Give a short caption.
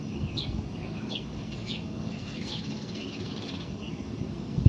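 Small birds chirping.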